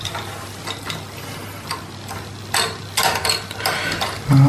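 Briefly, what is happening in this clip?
Push-button flush of a toilet cistern being screwed into the lid by hand.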